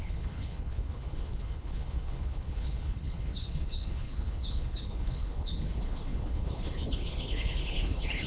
Pyrimont, France - Living forest
Living sound of the forest, with a lot of blackbirds talking between them, a few planes and a few sounds from the nearby village. The forest in this place is an inextricable coppice !